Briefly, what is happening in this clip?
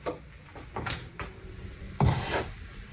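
Wooden spatula stirring and scraping breadcrumbs as they toast in butter in a frying pan: irregular dry scrapes.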